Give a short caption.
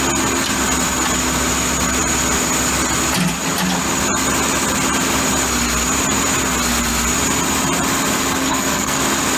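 Case 580SM backhoe's 95 hp Cummins diesel running steadily while the backhoe digs.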